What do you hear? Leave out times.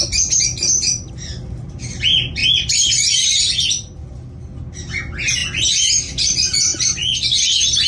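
Lovebirds in a nest box with their chicks, calling in a busy, crowded run of short, high calls.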